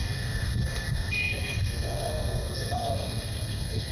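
Birds calling: a low cooing call in the middle, with a few short high chirps, over a steady low rumble.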